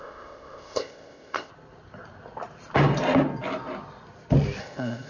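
A mug being set down on a table: a couple of hard knocks about three seconds in and another about a second and a half later, with a few small clicks before them. A brief low murmur of voice near the end.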